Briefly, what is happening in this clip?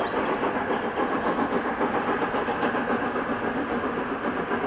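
Steam locomotive working hard as it pulls a train away, a steady rhythmic chuffing of its exhaust heard from a distance.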